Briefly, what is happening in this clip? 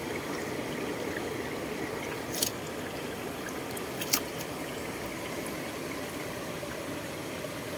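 Shallow water flowing and trickling between rocks in a stone channel, a steady rush, with scattered sharp clicks and knocks.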